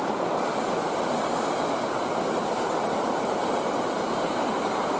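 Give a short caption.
Level-crossing warning bell alternating between two tones.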